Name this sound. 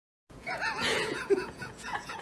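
laughter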